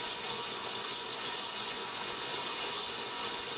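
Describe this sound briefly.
Stainless steel whistling tea kettle coming to the boil, with water spitting from the spout.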